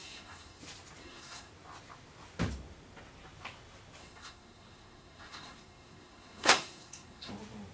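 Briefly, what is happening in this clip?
Intermittent handling noises on a desk: scattered clicks, knocks and rustles as packaging, a plastic bag and papers are moved about.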